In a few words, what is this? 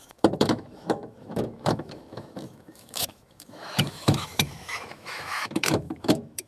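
ladder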